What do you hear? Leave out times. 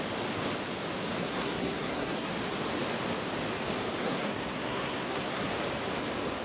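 Waterfall pouring over rock into a pool.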